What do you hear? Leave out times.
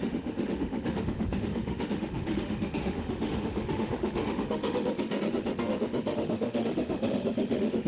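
LMS Stanier 8F 2-8-0 steam locomotive No. 48151 working hard up a climb with a passenger train: a steady, fast run of exhaust beats over the rumble of the train.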